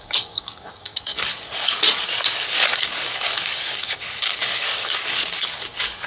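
Close-miked chewing of a mouthful of chicken gyro: a run of sharp wet mouth clicks and smacks, thickest between about one and a half and three seconds in, mixed with a paper napkin crinkling in the hand.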